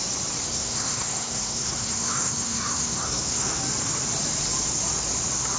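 Steady, high-pitched chorus of summer cicadas, with faint crow caws in the distance.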